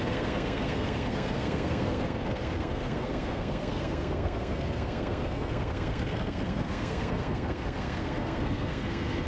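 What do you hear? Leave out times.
Onboard sound of a Sodi rental go-kart at race pace: its engine pitch rises and falls repeatedly as it accelerates and slows through the corners, over a constant rush of noise.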